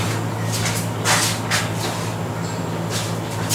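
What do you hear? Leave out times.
A steady low hum with about eight short, scattered knocks and rustles of small handling noise.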